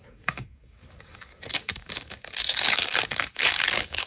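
Foil wrapper of a trading card pack crinkling as it is handled and torn open, starting about one and a half seconds in after a near-quiet start with a couple of small clicks.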